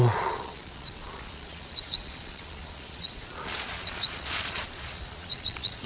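A small bird chirping: short, high, slightly rising chirps, about a dozen, irregularly spaced, some in quick pairs or triplets, faint over quiet open-air background.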